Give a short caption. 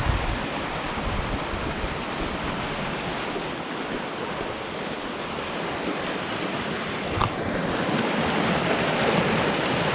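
Pedernales River water rushing through narrow limestone channels and small cascades, a steady rushing noise.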